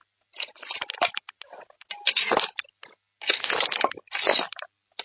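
Bricks and broken stone clattering and scraping in irregular bursts as a rubble pile is pulled apart with a snake hook.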